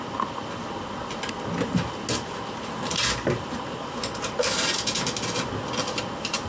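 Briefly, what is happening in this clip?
Kittens' paws and claws tapping, knocking and scrabbling on furniture as they play, over a faint steady room hiss.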